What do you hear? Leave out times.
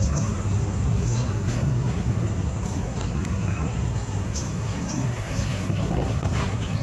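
Outdoor ambience in weedy undergrowth: a steady low rumble under a continuous high insect whine.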